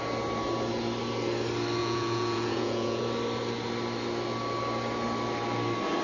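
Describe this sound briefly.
Kirby Heritage II upright vacuum running steadily with a constant motor whine, picking up gritty debris from a rug. The debris goes straight through its fan, so it crackles as it is sucked up.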